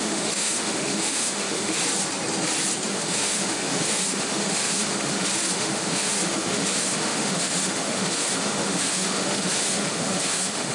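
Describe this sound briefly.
Ishida machine running in a steady cycle.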